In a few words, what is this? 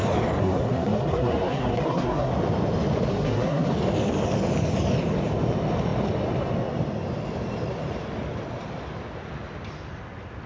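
steam train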